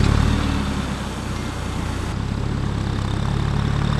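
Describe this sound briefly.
Fendt 415 Vario tractor's four-cylinder diesel engine running, its note rising and falling a few times.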